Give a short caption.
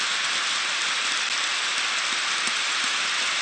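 Heavy rain falling steadily in a thunderstorm: a constant hiss with scattered sharp ticks of drops striking close by.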